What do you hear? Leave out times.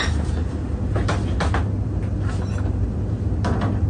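Sheet-metal panels and parts of a commercial laundry dryer being handled: scattered clanks and knocks, a few sharp ones including a close pair, over a steady low hum.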